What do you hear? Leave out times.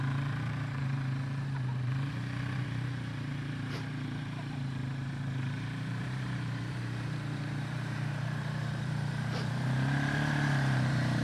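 Yamaha Warrior ATV's single-cylinder four-stroke engine running while it tows a person over snow, its note rising and falling with the throttle.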